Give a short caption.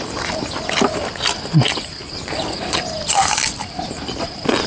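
Close-up chewing and crunching: a man eating rice with laab and biting raw vegetable stems, a string of small irregular clicks and crunches.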